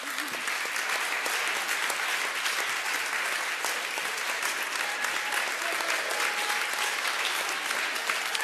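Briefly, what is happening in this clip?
Audience applauding.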